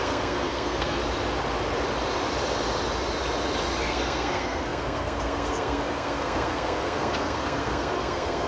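Fendt 822 Vario tractor's six-cylinder diesel engine running steadily as it pulls a loaded dump trailer away over the dirt.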